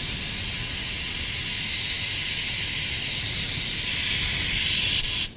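Steam hissing steadily out of the steam wand of a Bezzera Woody DE espresso machine while the wand lever is open. It cuts off suddenly near the end.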